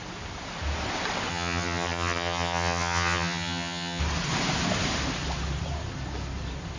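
Sea waves washing in on the shore, swelling and fading in slow surges, with short low rumbles of wind on the microphone.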